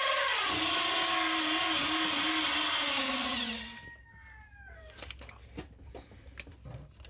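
A small electric motor, like a power tool, whines loudly with its pitch dipping and wavering, then winds down about three and a half seconds in. After it, light metal clicks and clinks as the scooter's drive belt and variator pulley are handled.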